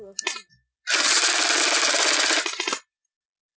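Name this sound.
airsoft rifle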